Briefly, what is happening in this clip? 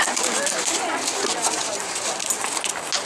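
Horse's hooves on a sand arena as it passes and moves off, an uneven series of clicks.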